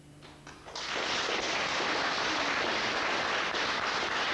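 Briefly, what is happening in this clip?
The last note of a violin and classical-guitar ensemble dies away.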